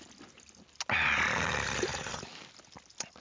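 Spring water running from a trail spout, with a loud splashing gush starting about half a second in and fading over the next two seconds, then a short hiss near the end.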